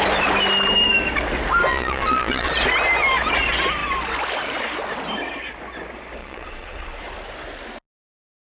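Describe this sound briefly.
Birds calling in short chirps and cries over a steady wash of water-like noise.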